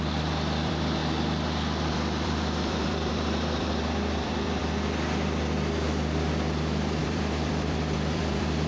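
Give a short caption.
Steady mechanical hum of a train standing at the station.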